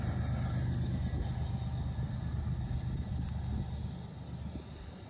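A BNSF diesel-electric locomotive working as the rear distributed-power unit of a grain train runs with a steady low engine rumble that fades as it moves away.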